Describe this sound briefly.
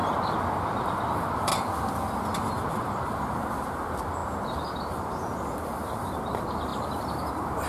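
Small birds chirping faintly now and then over a steady background hiss.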